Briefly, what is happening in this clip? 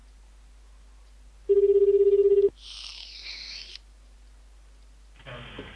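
Outgoing VoIP call ringing out.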